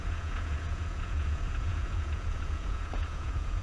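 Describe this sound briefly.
Suzuki Burgman 200 scooter riding along a gravel road: wind buffeting on the microphone over the engine and road noise.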